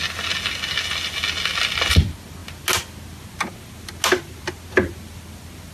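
Pierre Clement E25N pickup on a 78 rpm record giving faint surface hiss and crackle, then a short thump about two seconds in as it is lifted off the disc. Five sharp clicks follow over the next two seconds as the tone arm is handled and set on its rest.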